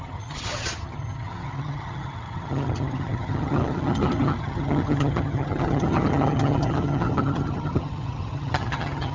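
Garbage truck's diesel engine running, louder through the middle as the rear cart lifter tips a wheeled bin into the hopper, with a short air-brake hiss about half a second in and a few light clanks.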